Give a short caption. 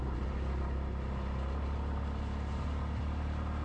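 Yamaha Serow trail bike's single-cylinder four-stroke engine running as the bike is ridden over an unpaved road.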